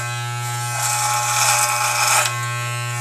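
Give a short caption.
Corded electric hair clippers with a No. 2 guard comb running with a steady low hum, cutting through a thick beard, with a rasping hiss on each of about four passes.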